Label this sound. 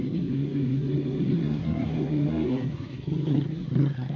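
motorcycle engine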